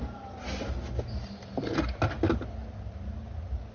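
Handling noises as car floor mats are pulled out: a few sharp knocks and rustles, loudest in a cluster about two seconds in, over a steady low hum.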